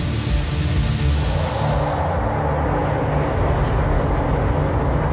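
Fighter jet engine noise: a steady rushing sound with high whining tones over a low drone. The whine cuts off about halfway through, leaving a lower rushing rumble.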